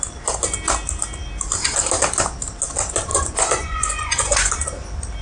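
Computer keyboard typing: a quick, irregular run of key clicks that thins out near the end.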